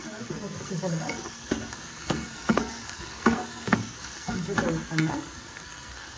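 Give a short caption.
Diced chicken breast sizzling in a hot nonstick frying pan.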